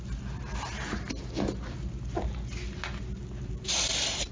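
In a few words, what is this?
spray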